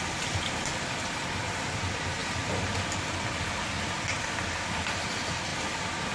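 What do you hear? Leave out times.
Seasoned pork skin and fat pieces sizzling steadily in an aluminium wok, with a few small pops.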